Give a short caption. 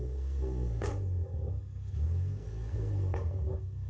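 Toyota Corolla hatchback's 2.0-litre four-cylinder (M20A-FKS) being revved over and over while parked, the pitch climbing and falling about a dozen times.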